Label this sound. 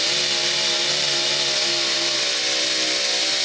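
tractor engine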